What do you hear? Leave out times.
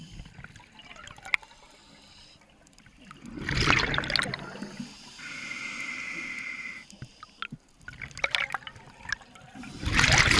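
Scuba diver breathing through a regulator underwater.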